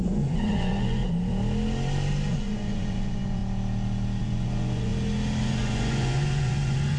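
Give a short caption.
Boosted car engine heard from inside the cabin, cruising steadily.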